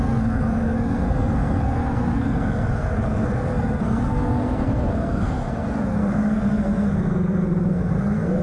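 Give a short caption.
FPV quadcopter's brushless motors and propellers buzzing, the pitch rising and falling continually with the throttle.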